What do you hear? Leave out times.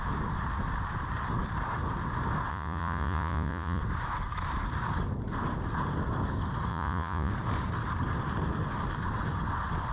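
Wind rushing over an action camera's microphone while skiing downhill, with the steady hiss and scrape of skis on groomed snow underneath.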